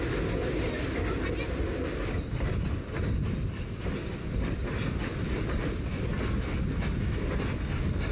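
Durango & Silverton narrow-gauge steam train heard from on board: a steady rumble of the cars rolling on the track, with repeated clickety-clack of wheels over rail joints.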